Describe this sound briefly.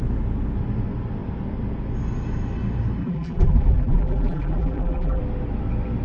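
Nagoya Municipal Subway Meijo Line 2000 series train running through the tunnel: a steady low rumble, heard from inside the car.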